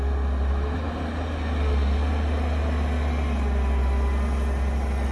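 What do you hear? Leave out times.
An excavator's diesel engine running steadily under load, its pitched note rising and falling several times as the machine works.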